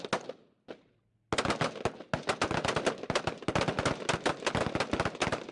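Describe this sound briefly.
Several AR-pattern 5.56 mm service rifles firing rapidly together on a firing line, the shots overlapping into a dense volley.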